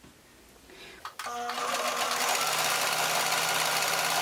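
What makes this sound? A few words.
sewing machine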